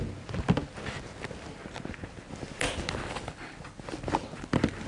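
Hands pressing padding into a Shoei motorcycle helmet's shell: soft thumps and rustling handling noise, with one sharp click about three seconds in.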